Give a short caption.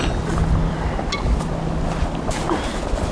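Wood fire in a fire pit crackling faintly, with a few sharp pops scattered over a low rumble.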